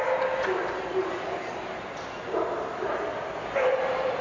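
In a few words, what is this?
dog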